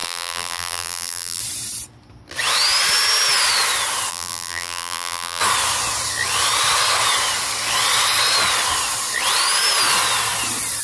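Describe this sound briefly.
Electric drill boring holes through a plastic jug.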